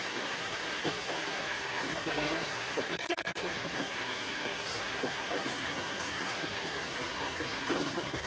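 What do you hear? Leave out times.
Passenger coach running at speed, heard from inside: a steady rumble of wheels on the rails, with scattered light clicks.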